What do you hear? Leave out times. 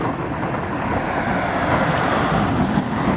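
Homemade rail bike rolling along rusty railway rails: a steady rumble of its small guide wheels on the steel.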